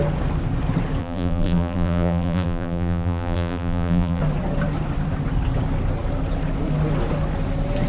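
Boat's outboard motor running steadily at a low, even speed, with wind noise on the microphone and a few faint clicks about one to two seconds in.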